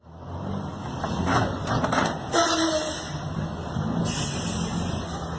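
Heavy truck engine running with a steady low drone as the truck shoves an SUV wedged under its rear bumper. A short squeal comes about halfway through and a brief hiss a little later.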